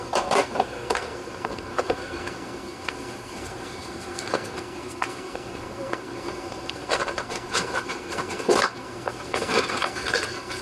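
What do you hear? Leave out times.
A knife and hands working open a taped cardboard-and-plastic retail package: scattered scrapes and clicks.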